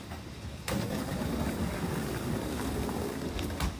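Steady rushing roar of the open apron at an Airbus A320's front door, starting suddenly about a second in, with one sharp knock near the end.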